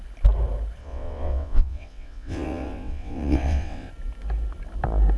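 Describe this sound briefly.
Underwater noise heard through a waterproof camera housing: water swirling over a constant low rumble, with irregular swells and many sharp clicks and scrapes as the bottom of sand and shells is disturbed while digging out a target.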